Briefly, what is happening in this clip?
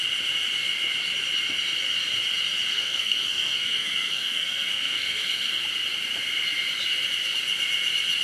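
A steady, high-pitched insect chorus: several thin tones held together without a break.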